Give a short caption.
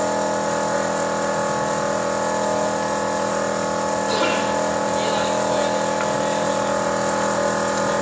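Toyota Innova engine running steadily at idle during a carbon-cleaning treatment, with an even, unchanging note.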